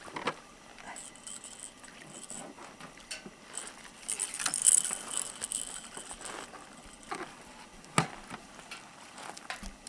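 Scattered clicks and scrapes of a knife, pliers and a small fish being handled on a plastic cooler lid, with one sharp knock about eight seconds in.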